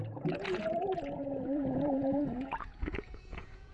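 A person's voice heard underwater: one long, muffled note wavering in pitch, over bubbling, gurgling water. A few sharp splashes and knocks come near the end.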